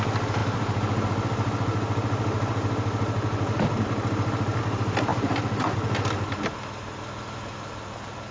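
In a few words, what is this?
engine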